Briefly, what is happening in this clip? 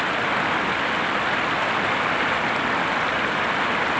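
Water pouring over a wide, low river waterfall: a steady, even rush of falling water with no change in level.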